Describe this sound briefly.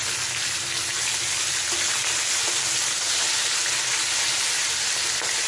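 Katla fish head frying in hot oil in a metal wok.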